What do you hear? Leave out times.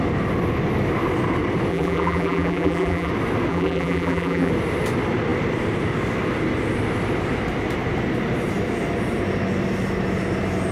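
A Seoul Subway Line 7 train heard from inside the car as it runs between stations.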